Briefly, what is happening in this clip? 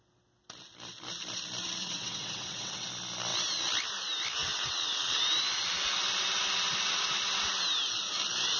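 Power drill boring a pilot hole into a TV's steel chassis.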